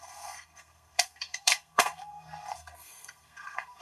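Cardboard shipping box being picked up and handled on a tabletop: a quick series of sharp taps and knocks with brief scraping, the loudest knock about two seconds in and another near the end.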